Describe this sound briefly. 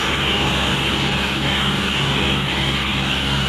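Mahindra 475 DI tractor's four-cylinder diesel engine running steadily under load, driving a rotavator through flooded paddy mud.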